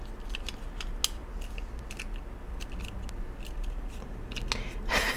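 Hard plastic toy parts clicking and tapping as a snap-on costume shell is fitted over a 1995 McDonald's Halloween Happy Meal figure, then a short stretch of crinkling plastic wrapper near the end.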